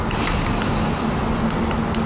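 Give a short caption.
About a dozen faint, irregular clicks at a computer desk over low room hiss, from keys or a pen tablet being worked.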